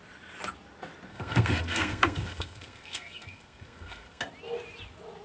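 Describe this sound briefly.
A wooden rabbit hutch door being unlatched and opened.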